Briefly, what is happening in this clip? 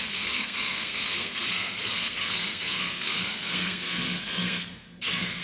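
Gravity-feed compressed-air spray gun hissing steadily as it sprays paint onto a wooden speaker box.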